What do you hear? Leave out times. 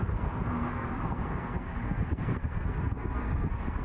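Steady road and wind noise of a car driving at highway speed, a dense low rumble with a faint hum under it.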